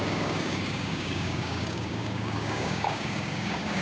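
Motor scooter engine idling steadily, with one brief short high note about three seconds in.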